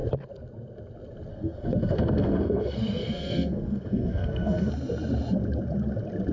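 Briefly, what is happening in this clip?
Scuba breathing heard underwater.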